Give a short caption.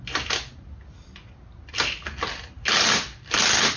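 Power wrench run in short bursts, over twenty of them, some single and some in quick runs of three or four, with rapid rattling hammering in each burst.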